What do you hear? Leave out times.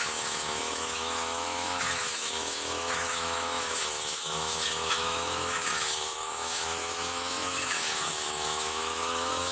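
Backpack brush cutter running under load as its blade cuts through grass and shrubs, the engine note rising and dipping again and again as the blade bites and frees.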